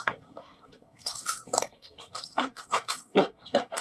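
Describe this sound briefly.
Close-miked eating sounds: crunching bites and wet chewing of raw lalapan vegetables with rice and sambal, in a dense run of quick, irregular mouth clicks.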